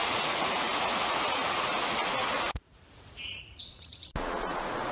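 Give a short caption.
Mountain stream rushing over mossy rocks in a small cascade, a steady hiss of water.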